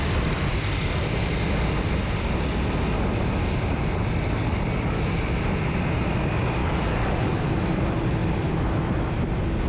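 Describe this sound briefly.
Continuous road traffic: engines running and tyres on the road as vehicles pass steadily.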